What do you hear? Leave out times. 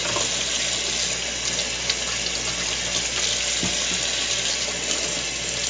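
Kitchen faucet running into a stainless steel sink as small fish fillets are rinsed one at a time under the stream; the splashing shifts now and then as the hands move the fillets through the water.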